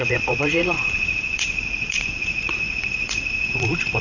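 An insect's steady high-pitched trill runs throughout, while a wood fire gives off sharp single crackles every half second to a second.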